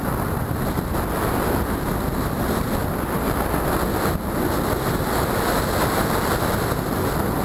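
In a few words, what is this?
motorcycle wind noise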